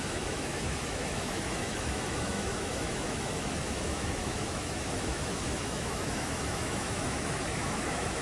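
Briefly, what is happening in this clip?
Flooded river pouring through rocky rapids and falls: a loud, steady rush of churning water with no let-up.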